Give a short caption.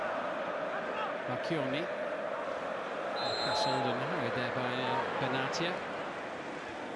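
Stadium crowd of football fans chanting and singing, the massed voices swelling and fading in long waves.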